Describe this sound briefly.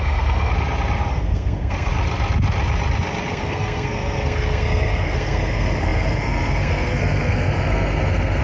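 Kenworth T680 semi-truck's diesel engine idling with a steady low rumble.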